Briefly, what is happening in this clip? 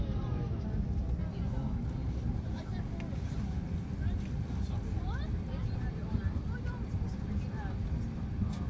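Airliner cabin noise during boarding.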